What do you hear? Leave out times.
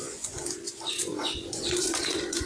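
Dried red corn kernels being pried off the cob by hand, a run of sharp little clicks, over a low cooing call in the background.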